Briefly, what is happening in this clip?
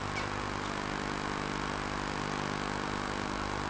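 Steady low hum with a background hiss.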